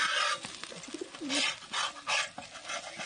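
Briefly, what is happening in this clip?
A flat metal spatula scraping and rubbing on a hot iron tawa in repeated irregular strokes, working loose a chilka roti made from wheat-flour batter.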